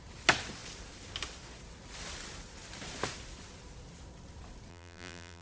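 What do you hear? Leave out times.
A hand pruning saw cutting through a tree branch in quick, even strokes, after a sharp crack of wood and some knocks.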